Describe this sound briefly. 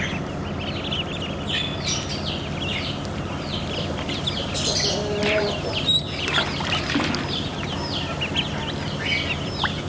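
Ducklings peeping: a busy, continuous run of short high peeps, each falling in pitch, over a steady low hum.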